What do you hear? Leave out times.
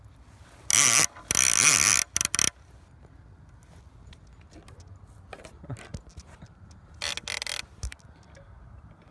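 Conventional fishing reel ratcheting as line is pulled off it by a running dog.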